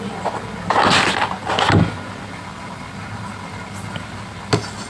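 Handling noises on a desk as a plastic ruler is brought in and laid down: a short scrape about a second in, a knock just before two seconds, and a light tap near the end.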